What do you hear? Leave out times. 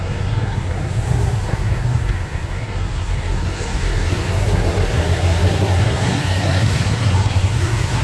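Scania R tractor unit's engine idling steadily, a low hum heard from inside the cab.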